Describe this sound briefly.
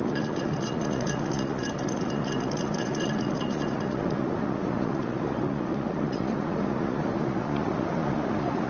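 Ice cubes clinking against a glass tumbler as a drink is stirred with a plastic swizzle stick, over the steady cabin hum of a Boeing 787-9 airliner in flight.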